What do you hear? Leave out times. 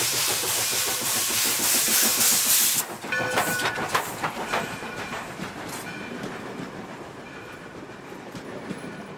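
Black River & Western No. 60 steam locomotive approaching and passing, its exhaust chuffing growing steadily louder.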